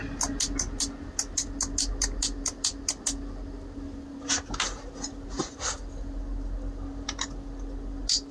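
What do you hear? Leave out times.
Small steel coil spring and 3D-printed plastic parts handled between the fingers: scattered runs of light clicks and ticks as the spring is worked into the part, over a faint steady low hum.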